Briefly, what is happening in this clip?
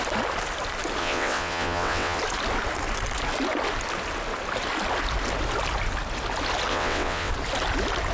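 Small lake waves lapping and splashing against a rock shoreline.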